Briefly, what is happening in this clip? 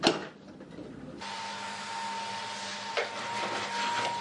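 Light kitchen clatter with one sharp knock.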